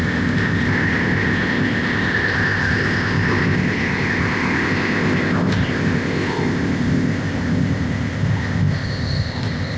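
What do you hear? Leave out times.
Steady motor-vehicle traffic noise, engines and road rumble running continuously.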